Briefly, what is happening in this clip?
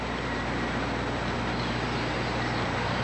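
Steady rushing noise with a low hum underneath, unchanging throughout; no separate knocks or ball touches stand out.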